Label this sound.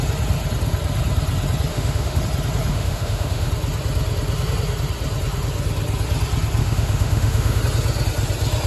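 motorcycle engine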